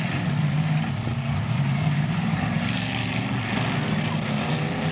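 Several demolition derby cars' engines running hard and revving as the cars push against one another, giving a loud, steady engine drone that rises and falls in pitch.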